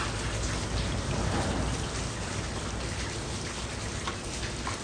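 Steady rain falling on the ground and surroundings, an even hiss with separate drops striking close by now and then.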